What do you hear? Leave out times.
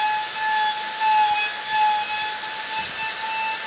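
A DCA circular saw running along a guide rail as it rips the edge of a live-edge wood slab.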